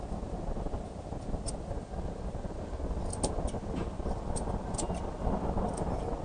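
Grooming scissors snipping through a poodle's curly fur: a handful of short, crisp snips, starting about one and a half seconds in, over a steady low background rumble.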